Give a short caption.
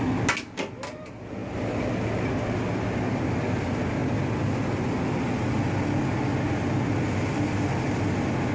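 Ship's engine machinery droning steadily with a low, even hum.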